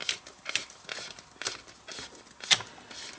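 Wide clear PET washi tape being peeled off its roll by hand: scattered crinkles and short ripping sounds of plastic film coming unstuck, the sharpest about two seconds in.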